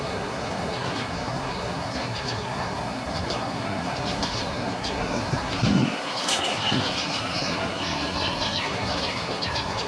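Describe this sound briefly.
Outdoor background.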